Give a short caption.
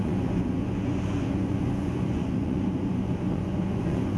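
ATR 220 diesel railcar heard from the driver's cab, running along the line with steady engine and rail noise.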